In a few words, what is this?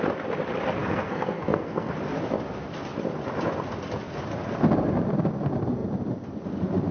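thunder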